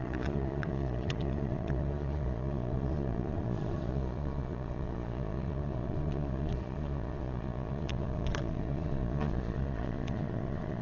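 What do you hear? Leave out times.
Mercedes-Benz Citaro city bus engine idling steadily while the bus stands still, with a few sharp knocks.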